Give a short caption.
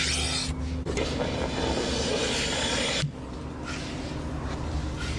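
Milking unit being put on a cow: air hisses into the open teat cups under vacuum in several bursts, over a steady low hum.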